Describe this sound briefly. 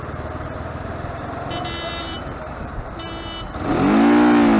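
Chopper motorcycle engine running with a steady low pulse in city traffic.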